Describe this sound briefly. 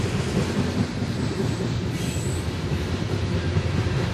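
Loaded coal train rolling past close by.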